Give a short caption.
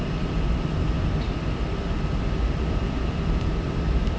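Steady room noise: an even low rumble with a faint steady high whine running through it.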